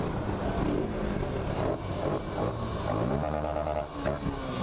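Motorcycle engines running on the move, among them a Yamaha FZS single-cylinder fitted with a power filter. The revs rise about three seconds in and hold for about a second, and a loud wavering tone comes near the end.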